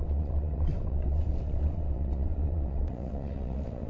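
Low road and engine rumble inside the cabin of a moving BMW car, easing slightly about three seconds in.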